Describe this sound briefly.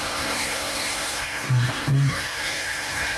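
Braun 6-in-1 electric shaver running with a steady buzz, its pitch wavering slightly, during a quick touch-up shave.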